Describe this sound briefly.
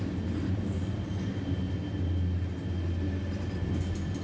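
A freight train of tank cars and boxcars rolling past: a steady low rumble of wheels on rail.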